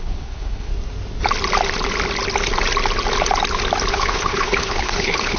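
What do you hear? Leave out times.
A small trickle of water running over mud and through grass in a ditch.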